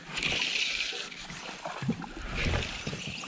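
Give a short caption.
Water sloshing and lapping against a small boat on a river, with hissing patches and a few light knocks from the fly rod and reel being handled.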